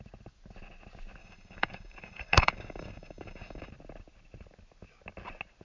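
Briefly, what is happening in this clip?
Scuffing footsteps and knocks of a person moving over the rough rocky floor of a lava tube cave, with clothing and gear rustling.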